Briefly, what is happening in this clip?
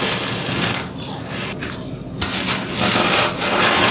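Plastic zip-lock bag crinkling and Oreo biscuits inside it being crushed to crumbs under a wooden rolling pin, in irregular bursts.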